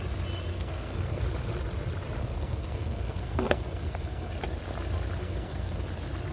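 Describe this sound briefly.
Catfish pieces sizzling in hot oil in a metal kadai, over a steady low rumble.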